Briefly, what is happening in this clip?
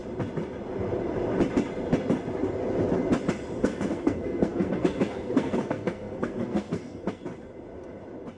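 A railway train running along the track, its wheels clicking over the rail joints.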